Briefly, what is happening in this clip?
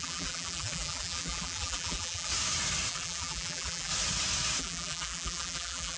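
SE&CR O1-class steam locomotive No. 65 running past with its train, giving a steady, loud hiss of steam over a low rumble.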